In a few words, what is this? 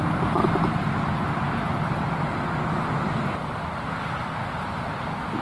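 road traffic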